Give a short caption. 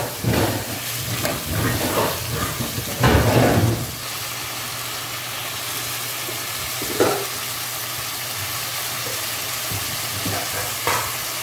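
Chicken sizzling steadily in a granite-coated pot.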